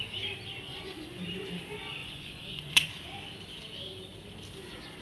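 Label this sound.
scissors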